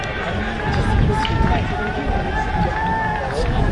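Distant voices of rugby players calling out across an open field, some calls drawn out for about a second, over a steady low rumble.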